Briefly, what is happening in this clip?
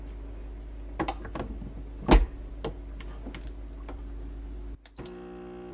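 Espresso machine: glass and metal clicks and knocks as a glass cup is set in place under the spout.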